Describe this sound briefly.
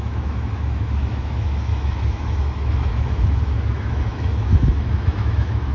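Express passenger train hauled by a Hitachi diesel-electric locomotive, rolling away along the track with a steady low rumble.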